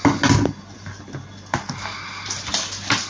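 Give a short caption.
Small plastic things handled by hand.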